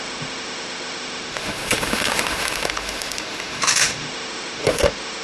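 Clicks and clacks of an old wall telephone's handset and dial being handled: a patter of small clicks, then two sharp clacks about a second apart near the end.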